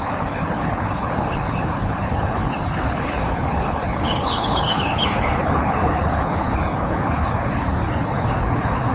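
Steady outdoor background noise with a low rumble, and a short bird call of quick chirps about four and a half seconds in.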